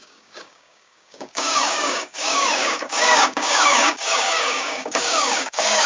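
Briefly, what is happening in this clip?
A few light clicks and knocks as a thin wooden back panel is handled.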